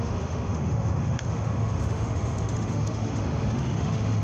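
Steady low rumble of engine and road noise heard from inside a moving vehicle. There is one brief click about one and a half seconds in.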